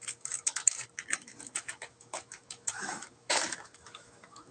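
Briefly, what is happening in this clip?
Small plastic ketchup dip cup being peeled open by hand: a run of irregular crinkling clicks and ticks as the peel-back lid is worked loose and pulled off.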